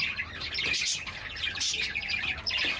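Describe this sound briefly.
A group of budgerigars chattering: rapid, overlapping sharp chirps and squawks.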